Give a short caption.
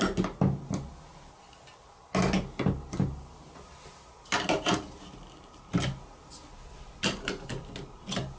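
Large plastic toy building blocks being handled and pressed together.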